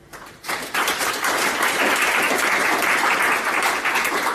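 Audience applauding. The clapping starts about half a second in, is at its fullest for about three seconds, and begins to fade near the end.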